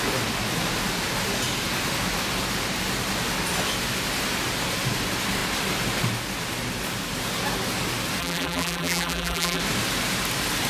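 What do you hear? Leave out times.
Steady, even rushing noise of model trains running on the layout's track, wheels and motors together, much like rain.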